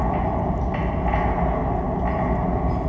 Old suspension bridge, Fort Calgary Park mainstays
mainstay cables of the small pedestrian suspension bridge recorded with contact mics